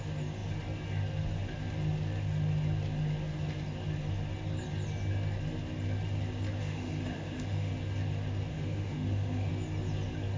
Peterborough, UK - Rain through drone of metal pillar
Recorded on a Mix Pre-3 and pair of stereo DPA 4060s. L and R mics inserted into holes in metal pillar.
England, United Kingdom, 28 February 2020